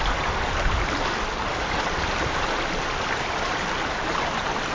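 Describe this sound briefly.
Shallow river flowing and rippling over rocks, a steady rush of water.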